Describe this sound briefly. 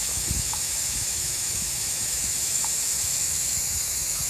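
Fine water spray hissing steadily onto a wire birdcage as cockatiels are showered, with a few faint short ticks.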